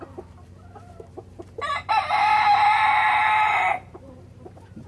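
A rooster crowing once: a single loud call of about two seconds, starting a little under two seconds in, with a short first note and then a long held note. Soft chicken clucking and small clicks sound before and after it.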